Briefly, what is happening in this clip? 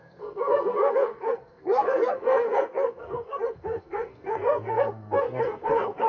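Stray dogs barking.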